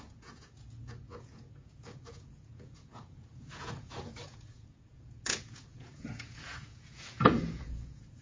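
Screwdriver working a hose clamp loose on the LPG feed hose at the gas injector rail: a run of small clicks and ticks of metal and plastic, then a sharp click a little past halfway and a louder knock about two seconds later.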